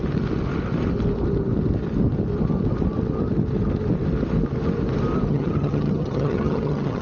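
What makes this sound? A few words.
wind noise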